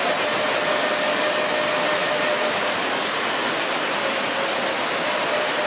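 Water pouring through the openings of a concrete weir and churning into the river below: a loud, steady rush.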